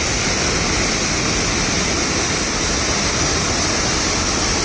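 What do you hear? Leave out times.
Stream water rushing steadily over a low stone weir, a continuous loud splashing cascade.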